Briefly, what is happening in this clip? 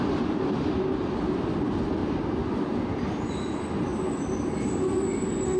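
Glasgow Subway train rumbling in from the tunnel and running into the platform.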